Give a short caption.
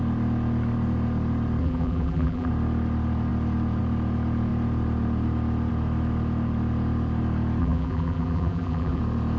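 Suzuki 2.5 hp single-cylinder four-stroke outboard motor running steadily under way, pushing a small boat along. It is broken by three brief dropouts.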